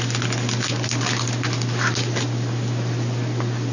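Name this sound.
card wrapper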